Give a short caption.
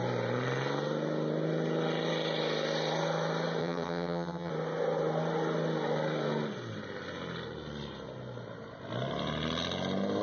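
Straight-piped Dodge Ram 5.9 Cummins turbo-diesel inline-six with its muffler deleted, revving hard and held at high rpm under load.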